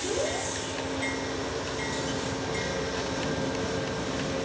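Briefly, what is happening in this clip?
Amtrak GE P42DC diesel locomotive arriving slowly, its engine running steadily and growing louder as it nears.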